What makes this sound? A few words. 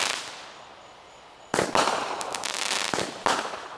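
firework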